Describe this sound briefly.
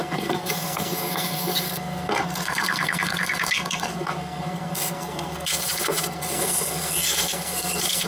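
Aluminium scoop coater knocking and clinking against the washout sink as it is handled and scrubbed with a gloved hand during emulsion cleanup.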